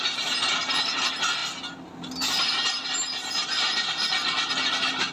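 Hyundai 210 excavator's steel crawler track running over its rollers as the machine travels, a loud grinding, rubbing noise over a steady engine drone. It comes in two runs with a brief break about one and a half seconds in.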